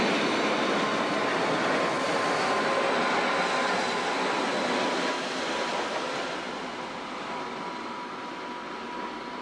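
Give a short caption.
A train headed by several ÖBB electric locomotives passing close by: a loud, steady rumble and rattle of wheels on rail.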